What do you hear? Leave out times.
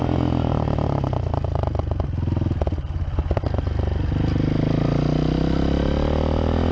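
Honda CRF230F dirt bike's single-cylinder four-stroke engine while being ridden, the revs climbing several times as it accelerates and dropping back as the throttle eases.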